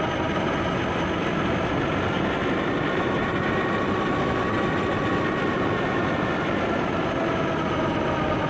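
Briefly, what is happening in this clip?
Traxxas Summit RC truck's electric motor and drivetrain whining as it drives along a gravel track. The pitch rises and falls gently with speed, over a steady rush of tyres on dirt.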